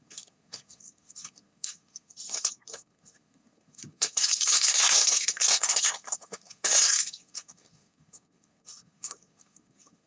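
A 2020 Panini Contenders football card pack's foil wrapper being torn open and crinkled for about three seconds in the middle. Light clicks and rustles of cards being handled come before and after.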